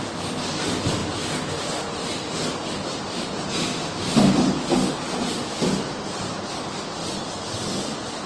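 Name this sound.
whiteboard eraser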